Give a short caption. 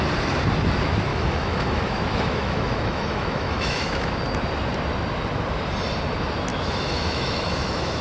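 Freight train's autorack cars rolling past with a steady rumble of wheels on the rails.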